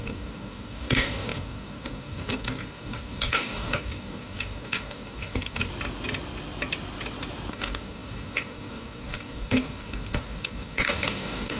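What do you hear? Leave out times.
Hook pick working the pins of a six-pin oval lock cylinder under a tension wrench: irregular small clicks as pins are lifted and set, with a handful of much louder sharp clicks scattered through.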